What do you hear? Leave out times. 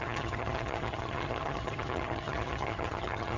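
Food sizzling in a frying pan.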